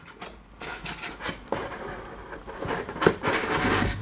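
Polystyrene foam insert being worked loose and lifted out of a cardboard box: rubbing and scraping with a string of short knocks, busier near the end.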